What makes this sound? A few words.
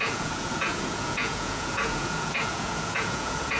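ticking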